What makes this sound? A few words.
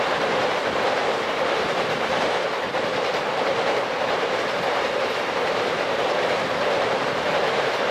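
freight train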